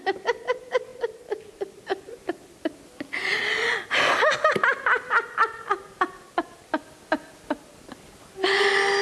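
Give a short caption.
A Yue opera performer's long stylized laugh.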